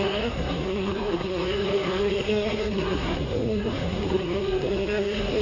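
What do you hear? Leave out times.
KZ2 shifter kart's 125 cc two-stroke engine heard from on board at racing speed. Its pitch rises and drops again and again as the kart accelerates and slows through the corners.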